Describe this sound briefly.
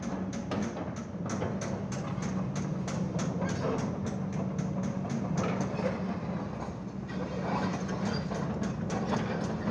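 Kobelco SK200-8 excavator's diesel engine running steadily: a low, even hum with a fast, regular clatter.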